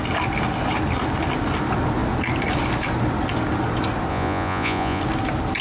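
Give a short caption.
A person biting into and chewing a mouthful of a crispy panko-breaded fish sandwich, with many small clicks of mouth sounds over a steady low hum.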